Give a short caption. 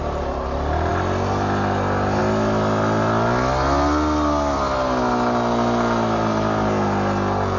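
Yamaha R15M's single-cylinder engine pulling in first gear at walking pace through soft sand.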